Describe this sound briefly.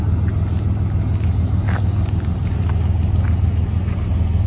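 Freight cars of a passing CSX train rumble steadily over the rails. Over this, an approaching CSX diesel locomotive sounds its horn.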